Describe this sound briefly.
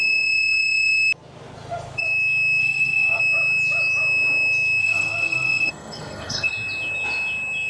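Piezo buzzer of a homemade laser-beam alarm sounding one high, steady beep tone, switching on and off as the beam to the optical-mouse sensor is broken and restored.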